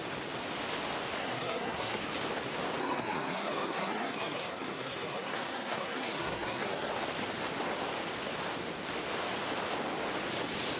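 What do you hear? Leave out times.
Steady rushing noise of a downhill ski run: alpine skis sliding over the snow, with wind blowing over the microphone at speed.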